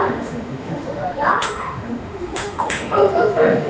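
Table tennis ball being struck by bats and bouncing on the table in a short rally: a few sharp clicks, the first about one and a half seconds in and the next ones closer together. Voices murmur in the room underneath.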